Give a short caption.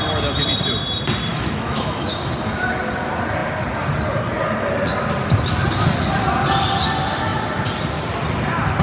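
Indoor volleyball rally in a large sports hall: the ball being served and struck, sharp hits and shoe sounds on the court, with players and spectators calling out.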